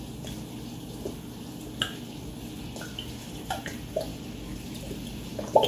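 Thick oyster sauce dripping and plopping from an upturned bottle into a wok of sauce, in about seven separate drops, the loudest near the end, over a steady low hum.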